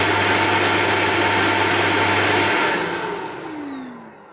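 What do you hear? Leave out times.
Shark DuoClean Lift-Away upright vacuum running on carpet with a steady whir.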